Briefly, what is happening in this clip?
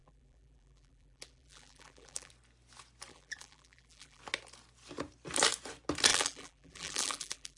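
Slime being squeezed and kneaded by hand, giving dense bursts of crackling and popping as trapped air is squashed out.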